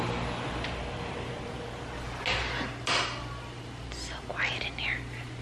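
Two sharp clicks of a door latch about half a second apart, a door being opened and shut, over a steady low hum.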